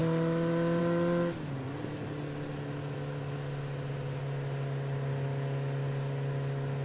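TVS Apache RTR 180 motorcycle engine running at road speed. Its pitch climbs slowly, drops suddenly about a second in, then holds steady.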